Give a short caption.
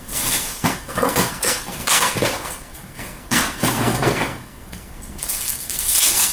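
A cardboard trading-card box and a plastic card-pack wrapper being handled and torn open by hand: irregular crinkling and crackling.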